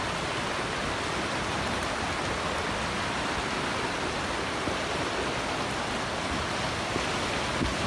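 Creek rushing over rocks: a steady, even rush of water. A single brief knock comes near the end.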